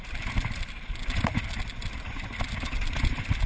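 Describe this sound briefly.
Mountain bike riding fast down a gravel trail.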